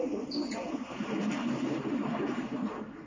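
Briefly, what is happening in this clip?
Indistinct background voices in a restaurant dining room, a continuous murmur with a few light clicks or clinks.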